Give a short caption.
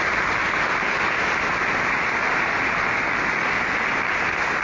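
Audience applauding.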